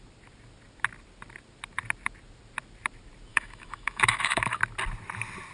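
Small laps and drips of lake water against a camera held at the surface, then from about three and a half seconds in, louder splashing and sloshing from swimming close by.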